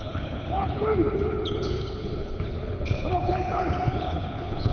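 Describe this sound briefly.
Basketballs bouncing on a hardwood gym floor during a game, with a run of sharp impacts, mixed with players' voices calling out, all echoing in a large gym.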